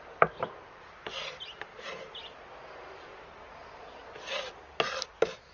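Kitchen knife chopping fresh herbs on a wooden cutting board: faint, irregular taps and scrapes of the blade on the wood, with a louder cluster of strokes near the end.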